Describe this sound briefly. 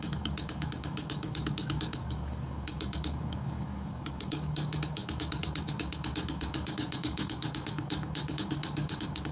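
Metal palette knife working thick wet acrylic paint: rapid sticky clicking and smacking as the blade presses and lifts the paint, in runs with short pauses between strokes.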